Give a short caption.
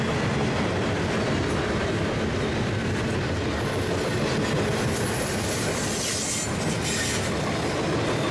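CSX double-stack intermodal freight cars rolling past: steady wheel-on-rail rumble with clickety-clack over the rail joints.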